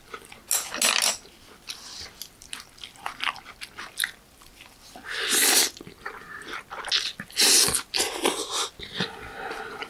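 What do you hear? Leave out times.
Close-miked chewing and biting of raw beef bibimmyeon with crisp Korean pear strips: irregular wet clicks and crunches.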